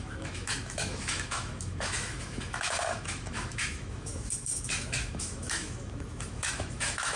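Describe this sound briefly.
Gunshots from rifles fired along a firing line: many irregular single shots at varying loudness, some overlapping, a dozen or so loud sharp cracks among fainter, more distant ones.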